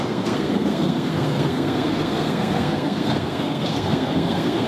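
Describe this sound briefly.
Pole-fed electric bumper cars running across the rink floor: a steady rumbling with scattered clicks and knocks.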